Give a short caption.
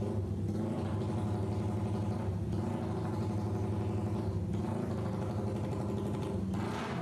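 Motorcycle engine running loud and steady, its throttle blipped now and then.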